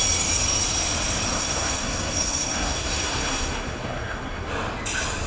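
Container freight wagons rolling past on the track with a steady rumble and a high-pitched wheel squeal. The squeal fades about three and a half seconds in and returns sharply near the end.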